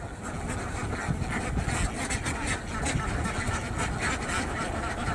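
Duck-transport boat's engine running steadily at idle, a low, even rumble.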